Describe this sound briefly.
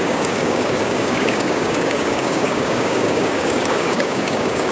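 Fast-flowing river rushing over rocks: a steady, even rush of water with no breaks.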